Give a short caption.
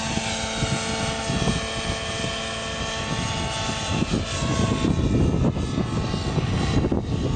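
Thunder Tiger Raptor 90 RC helicopter's nitro two-stroke glow engine and rotors running in flight: a whine of several tones that rises and falls in pitch again and again as it manoeuvres, over a rough rushing noise.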